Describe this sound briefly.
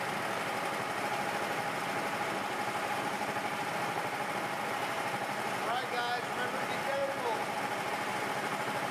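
Go-kart motors running in a steady drone with a held tone while the karts wait at the pit exit.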